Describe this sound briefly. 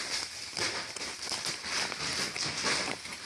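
Paper leaflet and plastic toy wrapper crinkling and rustling as they are unfolded and handled, with many small crackles.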